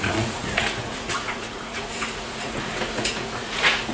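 Soft handling noises of sheets of paper and a laptop: scattered rustles and light taps, with a low steady hum underneath.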